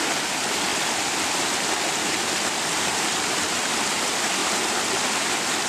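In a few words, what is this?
stream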